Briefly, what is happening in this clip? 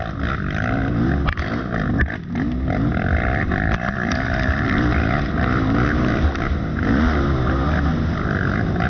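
Racing ATV engine under hard throttle, its pitch rising and falling as the rider works the throttle through the trail.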